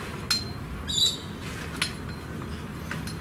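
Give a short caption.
A plastic welding-style helmet being handled and adjusted on the head: a few sharp clicks and two brief, high-pitched squeaks.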